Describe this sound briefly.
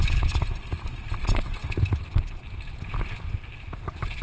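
Downhill mountain bike riding fast over rough dirt and rock, heard from a camera mounted on the bike: wind rumble on the microphone that swells and falls in surges, with constant rattling and sharp knocks from the bike and tyres over the ground.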